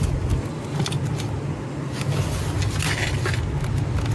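A hand scooping and pressing potting soil mixed with perlite into small plastic nursery pots: a soft thump at the start, then faint scratchy crunches now and then. A steady low hum runs underneath.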